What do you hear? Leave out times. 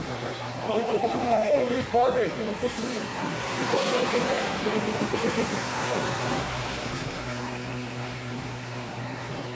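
Two Mk2 VW Golf engines idling at the drag-race start line.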